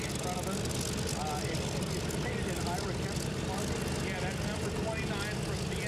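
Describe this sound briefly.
Grumman F8F Bearcat's Pratt & Whitney R-2800 radial engine running at low power while the fighter idles and taxis, a steady, loud rumble.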